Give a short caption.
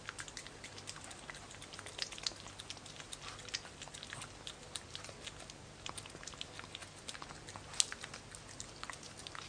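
Pekingese puppy licking and smacking at a puree treat squeezed from a tube: a quick irregular run of small wet tongue clicks and lip-smacks.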